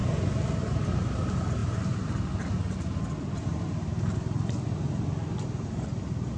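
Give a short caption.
Steady outdoor background noise, a low rumble with hiss, with a few faint clicks scattered through it.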